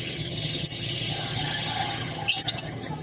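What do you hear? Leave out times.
Scattered small clicks, taps and scrapes from hands working the refrigerator's copper capillary tube and filter drier.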